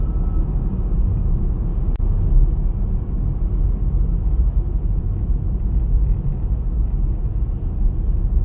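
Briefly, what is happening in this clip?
Car interior road noise while driving: a steady low rumble of tyres and engine.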